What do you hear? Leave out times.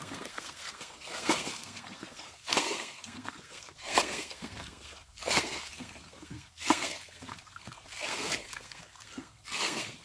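Muddy water being bailed by hand with plastic buckets.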